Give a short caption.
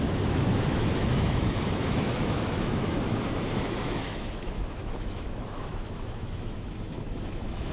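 Surf breaking and washing around rocks at the water's edge, surging loud and easing off in turn, with wind buffeting the microphone.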